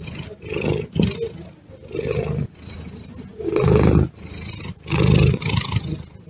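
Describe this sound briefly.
Tabby cat purring close up.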